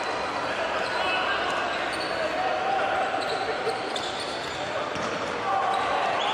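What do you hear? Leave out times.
Basketball game sound on a hardwood court: arena crowd chatter, the ball dribbling, and a few short sneaker squeaks.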